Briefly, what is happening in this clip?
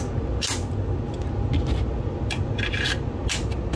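Sharp metallic clicks and clacks of a 1911 pistol's steel parts being worked by hand, about ten in all.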